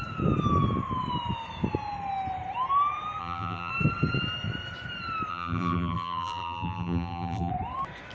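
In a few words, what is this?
siren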